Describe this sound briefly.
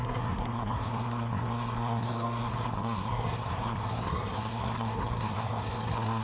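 A vehicle engine running steadily on the move, over a steady rush of wind and road noise.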